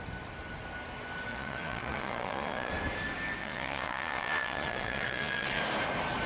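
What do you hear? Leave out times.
Twin-engine narrowbody jet airliner on final approach passing low overhead.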